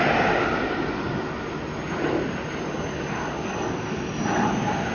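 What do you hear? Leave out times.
Airbus A320neo's Pratt & Whitney PW1100G geared turbofans on final approach.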